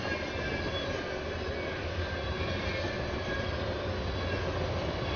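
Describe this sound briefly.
Freight train passing close by: the wheels of covered hoppers and boxcars rumble and clack over the rail joints. Thin, high, wavering squealing tones from the wheels run over the steady roar.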